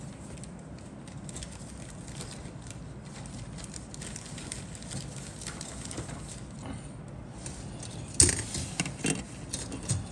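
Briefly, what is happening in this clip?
Plastic model-kit sprues being handled on a cutting mat: steady rubbing and rustling.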